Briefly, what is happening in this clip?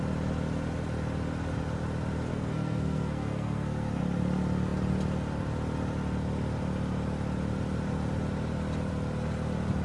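Golf cart engine running steadily under the load of a towed sprayer.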